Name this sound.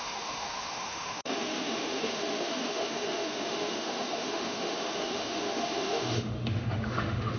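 washing machine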